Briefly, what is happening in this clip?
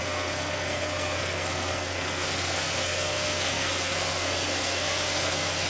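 Merging belt conveyor running.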